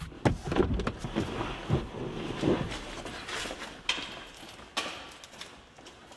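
A driver climbing out of a parked car: rustling, clicks and knocks of movement, fading as he moves away.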